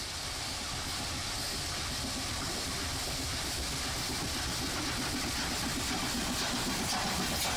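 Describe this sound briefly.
Sri Lanka Railways Class B1A steam locomotive No. 251 approaching with its train, the running noise growing steadily louder as it nears.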